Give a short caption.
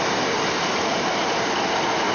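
Class 150 Sprinter diesel multiple unit running into the station alongside the platform: a steady, loud mix of diesel engine and wheels rolling on the rails as the coaches pass close by.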